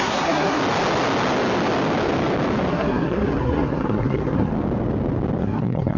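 Continuous rumble of a dynamite blast in a rock tunnel, from a drill-and-blast round of about 150 kg of explosive in some 95 holes, echoing down the bore. The upper hiss slowly dies away while the low rumble holds steady.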